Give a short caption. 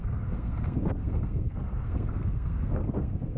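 Wind buffeting the microphone over the rumble of a Specialized Demo downhill mountain bike riding a rough trail, with frequent knocks and rattles from the bike.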